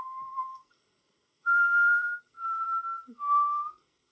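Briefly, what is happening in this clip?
A person whistling a slow tune, one clear note at a time with short gaps between.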